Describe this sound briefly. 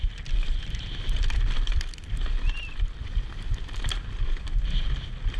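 Specialized Demo downhill mountain bike descending a rough dirt trail at speed: tyres rolling over dirt and rocks with constant rattling and sharp clatters from the chain and bike over bumps, under a heavy rumble of wind on the microphone.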